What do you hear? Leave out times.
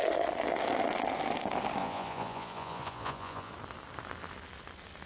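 Fizzing of a carbonated drink.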